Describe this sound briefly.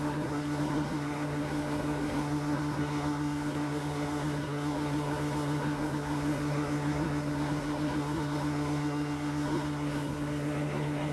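Twin Yamaha 150 outboard motors running steadily at a constant cruising speed under load, with water and spray rushing past the hull. These are engines that were submerged when the boat sank, and they are running smoothly on their first sea trial.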